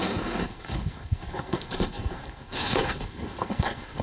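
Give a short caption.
Cardboard shipping box being opened by hand: flaps pulled up and cardboard scraping and rustling.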